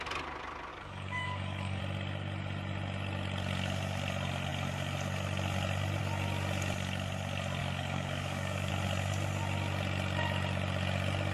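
Tractor engine running steadily at an even pitch, like a diesel at a steady idle, coming in about a second in.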